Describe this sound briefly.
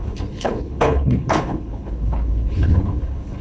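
Scattered small clicks and knocks.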